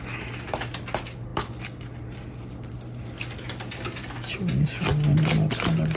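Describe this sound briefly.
Tarot deck being shuffled by hand.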